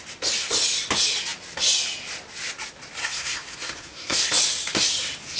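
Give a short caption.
Gloved punches and kicks landing on a partner's guard: a few sharp smacks, with bare feet shuffling and scuffing on foam floor mats between them.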